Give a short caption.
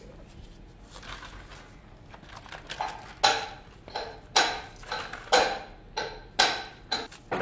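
Stiff enamelled copper winding wire being pulled off a burnt transformer coil by hand: quiet rustling.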